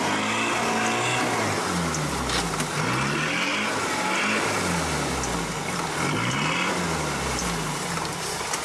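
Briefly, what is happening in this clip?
Land Rover Defender 90's engine revving up and down over and over as it drives through deep muddy water.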